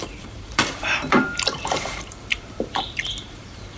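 A metal spoon clinks twice against a glass bowl, the second clink ringing briefly, then fresh milk is poured from a carton into the bowl with a soft liquid trickle.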